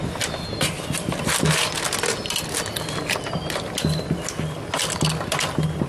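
Freshwater clams in their shells and leafy greens being stirred with a wooden spoon in a metal pot, the shells clicking and clacking irregularly against each other, the spoon and the pot.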